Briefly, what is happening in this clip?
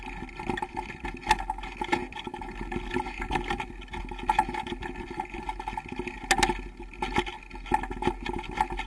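Engine of a small off-road vehicle running steadily as it rides a bumpy forest dirt trail, with frequent short knocks and rattles from the jolts over the ground.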